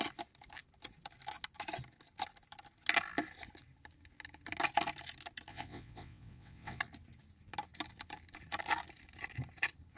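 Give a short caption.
Plastic tabs of a Ford Focus mk2 instrument cluster housing being prised apart with a small screwdriver to free the circuit board. Irregular clicks, snaps and light rattles of hard plastic.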